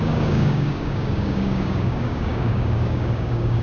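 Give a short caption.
Small fiberglass fishing boat running under power across choppy water: a steady engine hum under the rushing of water and wind on the microphone.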